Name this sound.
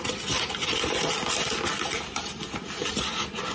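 flour bag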